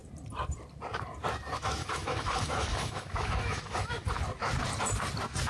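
German Shorthaired Pointer panting hard close up, with a rope toy in its mouth. The panting runs as quick, even breaths from about a second in.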